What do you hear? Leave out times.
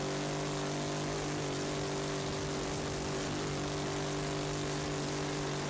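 Dune buggy engine running at steady revs while driving along a dirt track, under a constant loud hiss of wind and track noise.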